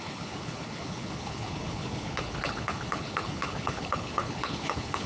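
A date palm tapper's knife striking the palm's crown in quick, even strokes, about four a second, starting about two and a half seconds in, over a steady low hiss.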